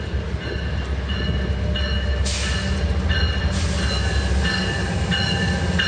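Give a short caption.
Amtrak GE Genesis P42DC diesel locomotives approaching and rolling along the station platform, their engine rumble growing steadily louder as they come alongside.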